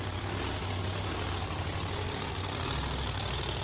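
Drag racing car's big engine idling loudly with a choppy, low rumble.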